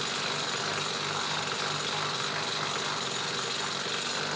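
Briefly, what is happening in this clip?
Air-powered needle gun running continuously against the inside of a steam locomotive's steel boiler shell, chipping off old scale. It makes a steady, unbroken mechanical chatter.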